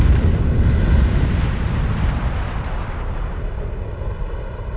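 A large building explosion: a deep rumble that starts loud and fades steadily as the building goes down in the blast.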